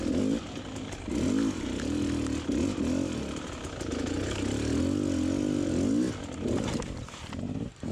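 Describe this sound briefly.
Dirt bike engine under throttle on a rough trail, its pitch rising and falling over and over as the throttle is worked.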